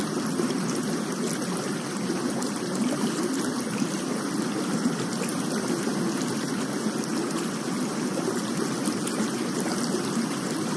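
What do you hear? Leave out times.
Steady rain, an even, unbroken wash of falling water with no single drops standing out.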